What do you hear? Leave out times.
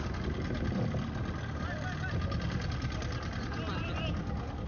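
Boat engine running steadily with a low, even drone, with faint voices calling out a few times.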